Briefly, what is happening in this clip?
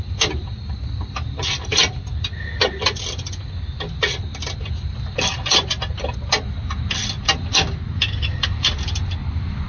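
Irregular sharp metallic clicks and clinks of hand tools working the Sumo Spring's mounting hardware on a Ford F53 motorhome chassis, over a low steady hum.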